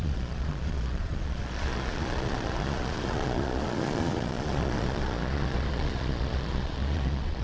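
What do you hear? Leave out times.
Rough sea surf breaking and washing over rocks, with wind buffeting the microphone in a steady low rumble.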